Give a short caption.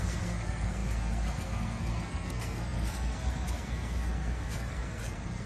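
Steady low rumble of road traffic, with a few faint scattered ticks.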